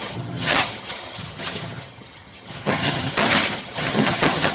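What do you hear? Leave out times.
Rustling and scratching of a fabric pop-up play tent as a cat inside claws and bats at it: quick scrapes in clusters, some sharp and loud.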